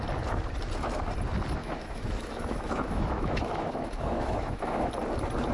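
Mountain bike rolling down a dry, loose dirt singletrack: tyres crunching over the dirt and the bike rattling over bumps in an irregular run of knocks.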